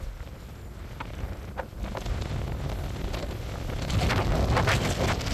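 Strong gusty wind buffeting the microphone: a rough rumble that builds and is loudest about four and a half seconds in.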